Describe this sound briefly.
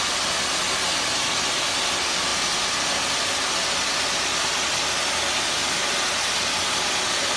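Wet sandblaster nozzle spraying water and recycled fine glass abrasive at low pressure, about 20 psi, against painted brickwork to strip the paint: a steady, loud hiss that runs without a break.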